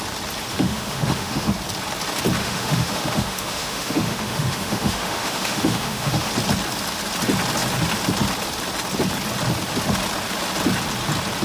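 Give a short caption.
Heavy rain drumming on a car's roof and windshield, heard from inside the cabin: a steady hiss with a dense, irregular patter of low thuds from large drops.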